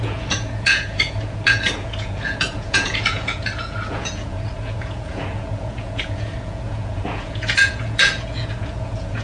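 Spoons and forks clinking and scraping on plates and bowls as people eat, in irregular sharp clinks, the loudest pair about seven and a half seconds in. A steady low hum runs underneath.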